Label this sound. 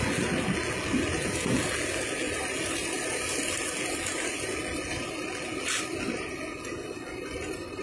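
river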